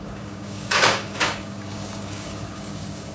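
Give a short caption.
Kitchen clatter.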